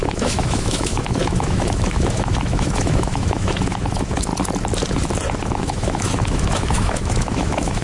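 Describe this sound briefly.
A dense, unbroken patter of clicks and knocks over a steady low rumble.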